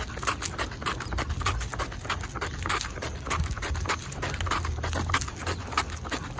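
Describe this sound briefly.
Footsteps on asphalt: a Cavalier King Charles Spaniel in rubber booties walking on a leash, its feet making quick, light taps, along with the walker's steps. A low rumble sits under the taps.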